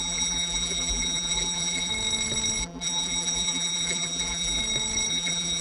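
Fire alarm sounding from a break-glass alarm web page: a steady, continuous ringing with a brief break in its upper tones about two and a half seconds in.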